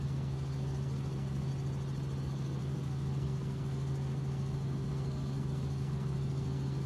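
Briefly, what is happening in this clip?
Helicopter's engine and rotors running steadily in flight, heard from inside the cabin as a loud, even low hum.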